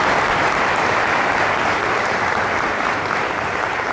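Large audience applauding: dense, steady clapping that slowly fades toward the end.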